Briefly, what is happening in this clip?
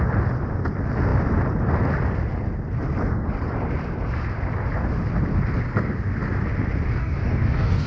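Wind buffeting the microphone over water rushing and splashing along a sailing dinghy's hull as it sails through chop, with short slaps of spray now and then.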